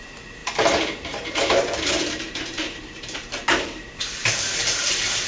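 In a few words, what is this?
water tap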